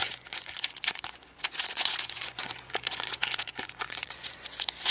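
Foil wrapper of a 1996 Fleer X-Men trading-card booster pack crinkling in quick, irregular crackles as fingers pick and pull at it to open it. The wrapper is not opening easily.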